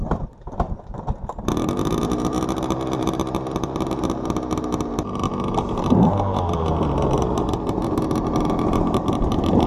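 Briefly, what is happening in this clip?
KTM 125 SX two-stroke dirt bike kick-started.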